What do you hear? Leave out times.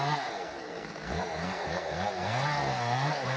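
Large two-stroke chainsaw cutting into a tree trunk, its engine note repeatedly sagging and rising as the chain works under load.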